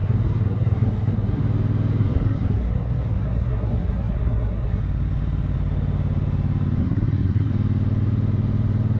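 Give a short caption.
A motor vehicle's engine running steadily while being driven, its note shifting in pitch several times.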